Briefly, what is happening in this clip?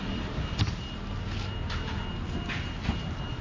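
Steady background din at a market fruit stall, with a low hum and a thin steady high tone. A few sharp clicks and crinkles come through as a clear plastic bag is handled around a carved pineapple.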